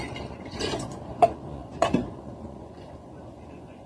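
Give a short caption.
Light clicks and knocks of small plastic Yakult bottles being handled: a foil lid peeled off, the Yakult emptied into a glass pitcher, and bottles set down on the table.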